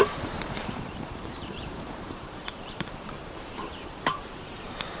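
A handful of short, sharp clicks and knocks, about six spread irregularly, the loudest just after the start and another about four seconds in.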